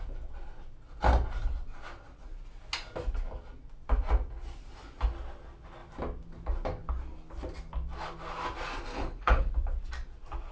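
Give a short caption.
The dovetail bar of a 14-inch Celestron telescope tube scraping, rubbing and knocking against the saddle of an iOptron CEM70 mount as the heavy tube is worked into place by hand. There are irregular bumps and scrapes.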